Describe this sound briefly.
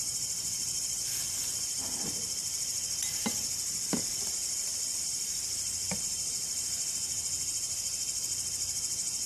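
Steady high-pitched chorus of night insects such as crickets. A few light clicks and knocks of glassware being handled sound over it.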